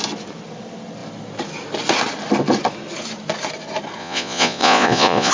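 Card and double-sided tape being handled as a strip of tape is laid along the edge of a card panel: short rustles and scrapes of paper, in two clusters, the louder one near the end.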